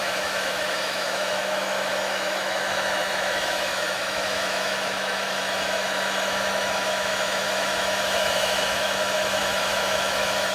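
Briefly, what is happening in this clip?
Hand-held hair dryer blowing steadily with an even motor hum, drying a wet dog's coat.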